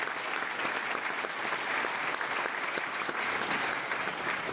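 Audience applauding: dense clapping from many hands that dies away near the end.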